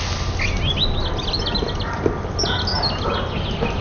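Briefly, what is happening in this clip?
Small birds chirping.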